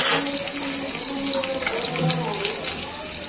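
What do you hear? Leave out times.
Chopped onion hitting hot oil in a frying pan and sizzling.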